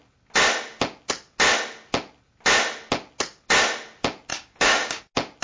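A person clapping hands hard close to the microphone, about twenty sharp claps in an uneven rhythm, each ringing briefly in the room.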